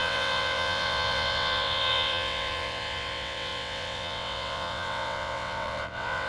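Harbor Freight 12-volt electric winch running steadily under load as it hauls a 50-foot steel tower upright, a whine of several steady tones over a low hum.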